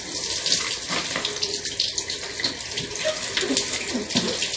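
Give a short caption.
Water from a garden hose spraying onto a car's body and windows, rinsing it down.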